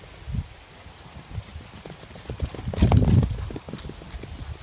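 Rapid low thudding of a greyhound's paws galloping on grass, building up and loudest about two and a half seconds in.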